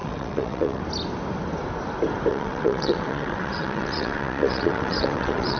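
Small bird chirping repeatedly, short high chirps every half second or so, over a faint steady background hiss.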